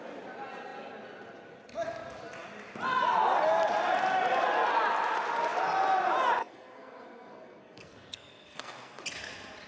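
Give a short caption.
Badminton play in a large hall: sharp racket strikes on the shuttlecock during rallies, with stretches of voices in between.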